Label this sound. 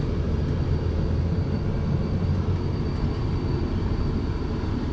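truck engine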